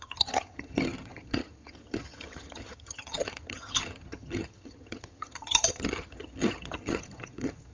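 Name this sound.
chip eating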